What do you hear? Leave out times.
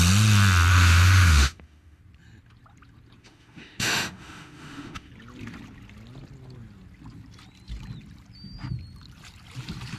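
An orca making a buzzing, engine-like drone whose pitch wavers up and down, imitating a boat motor.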